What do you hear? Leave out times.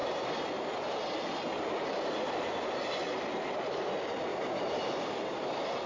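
A long JR Freight container train hauled by an EF210 electric locomotive passing at speed.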